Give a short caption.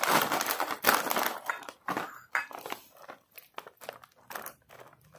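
Plastic packet of dry soya chunks being squeezed and turned in the hands, its film crinkling.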